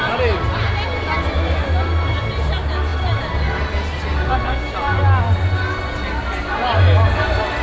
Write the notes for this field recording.
Farmers' festival activities, Binaural recordings, Sony PCM D100+ Soundman OKM II